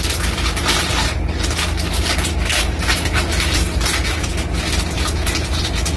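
Plastic poultry shrink bag crinkling and rustling in irregular crackles as hands squeeze the air out around a whole chicken, over a steady low hum.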